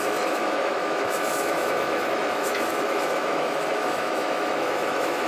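Steady room hiss with a faint hum, and a few faint soft clicks and squishes as a rolled pancake is handled and bitten into.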